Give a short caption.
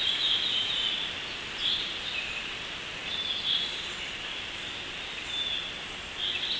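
Small forest birds chirping and calling again and again over a steady hiss.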